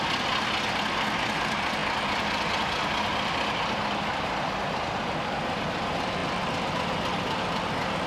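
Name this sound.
diesel locomotive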